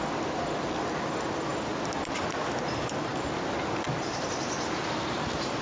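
Steady outdoor background hiss with a few sharp, short clicks between about one and a half and three and a half seconds in; no aircraft engine stands out.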